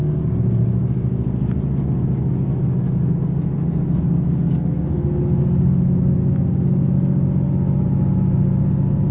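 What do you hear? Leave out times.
KiHa 281 diesel express railcar pulling away under power, heard from inside the car: a steady low engine drone whose pitch climbs slowly as the train gathers speed.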